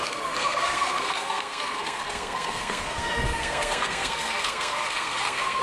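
Several electric RC racing boats of the NAVIGA ECO class running flat out on the water: a steady high whine of their motors, the pitch wavering up and down as they race through the turns. A short low thud comes about halfway through.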